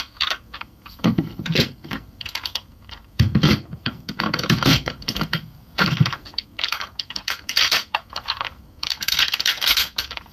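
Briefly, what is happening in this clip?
Hard plastic parts of a DX Zyuohger combining-robot toy being handled: quick clicks, snaps and clatter as pieces are pulled apart and fitted together.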